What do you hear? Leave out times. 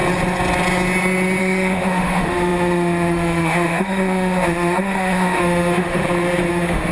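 Racing motorcycle engine heard from on board, held at steady high revs.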